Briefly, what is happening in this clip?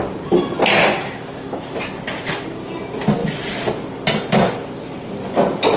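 Irregular knocks, bumps and rustling as a person climbs onto a kitchen counter and handles things up high.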